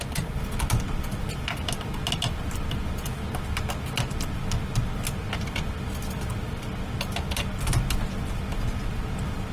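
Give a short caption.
Scattered light clicks and taps, irregularly spaced, as fingers handle the metal heatsink and plastic fan parts inside an open laptop, over a low steady background hum.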